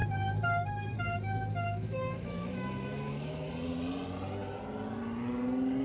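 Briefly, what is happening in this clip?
Supercar engines accelerating hard one after another, each rising in pitch through several upshifts, starting with a Lamborghini Murciélago's V12. Near the two-thirds mark the sound changes abruptly to another car pulling away, with a short run of stepped beeping tones over it.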